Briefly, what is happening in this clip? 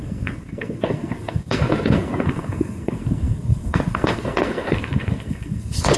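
Fireworks popping and crackling irregularly.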